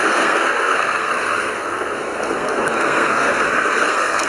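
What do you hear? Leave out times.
Sea surf at night.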